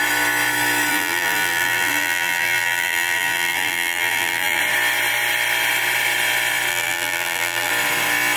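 Electric wet tile saw running and cutting through a ceramic wall tile with a steady, high-pitched whine; the sound stops suddenly near the end.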